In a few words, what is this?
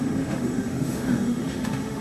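bed motor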